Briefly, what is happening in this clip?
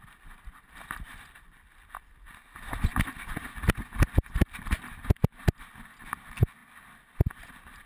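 Rattling and knocking of a GoPro camera loose in a dog's harness as the dog moves about, over rumbling wind and rubbing noise on the camera's microphone. The knocks come in three busy spells with quieter stretches between.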